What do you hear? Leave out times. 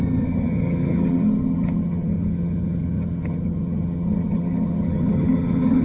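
A KTM RC single-cylinder sportbike engine running hard under the rider at track speed. The revs rise and fall through the corners, with sudden jumps in pitch a few times as gears change, over a steady rush of wind noise.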